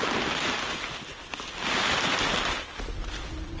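Footsteps crunching and rustling through thick dry leaf litter, in two swells with a few small clicks.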